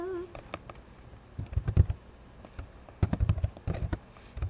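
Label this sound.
computer keyboard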